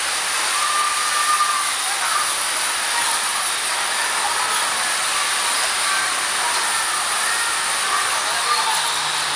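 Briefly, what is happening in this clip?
Steady hiss of electric bumper cars running in an indoor ride hall, their poles sliding along the metal ceiling, with faint distant voices.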